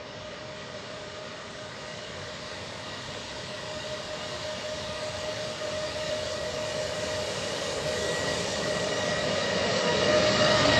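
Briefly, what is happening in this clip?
Bombardier TRAXX electric freight locomotive E494 571 approaching and passing close by, with a steady whine over the rolling noise.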